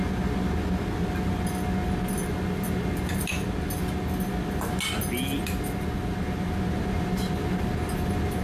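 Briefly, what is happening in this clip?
Occasional light clinks and taps of utensils and crackers against a ceramic plate and a steel bowl during plating, about six in all, over a steady mechanical hum of kitchen machinery.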